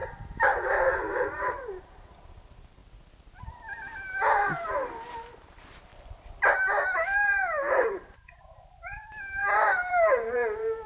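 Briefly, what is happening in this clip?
A dog howling and whining in four drawn-out bouts of cries that rise and fall in pitch.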